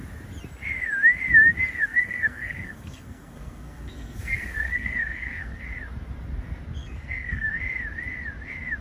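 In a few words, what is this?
whistling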